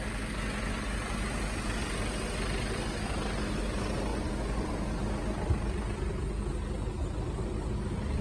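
Mercedes-Benz Actros 2553L's straight-six diesel engine idling steadily, with one light knock about five and a half seconds in.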